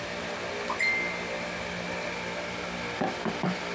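Small metal driver bits being handled: one clink about a second in that rings briefly, then three quick clicks near the end, over a steady background hum.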